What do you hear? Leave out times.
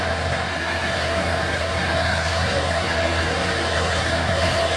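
Diesel engine of a John Deere four-wheel-drive articulated tractor running steadily under load while pulling a corn planter. It grows steadily louder as the tractor approaches and passes close by.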